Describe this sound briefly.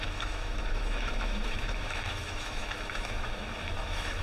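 Wind buffeting a side-mounted camera microphone over the low rumble of a 2006 Nissan Pathfinder crawling along a dirt trail, its tyres crunching over gravel and rock now and then.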